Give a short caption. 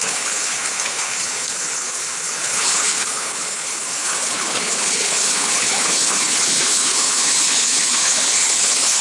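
Lionel O-gauge model trains running on the layout's three-rail track.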